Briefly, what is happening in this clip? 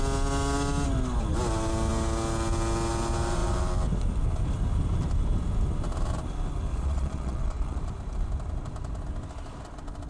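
Motorcycle engine accelerating up through the gears.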